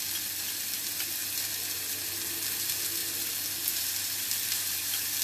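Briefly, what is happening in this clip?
Slices of marinated beef, mushrooms and onions sizzling on a grill pan: a steady frying hiss, with a few faint clicks of food being moved about.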